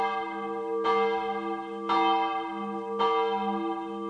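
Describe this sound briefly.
Large church bell ringing the Saturday evening helgmålsringning that rings in Sunday.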